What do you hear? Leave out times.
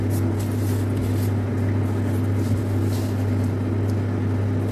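Paper being folded and creased by hand: faint scattered crinkles and clicks from the sheet, over a steady low hum.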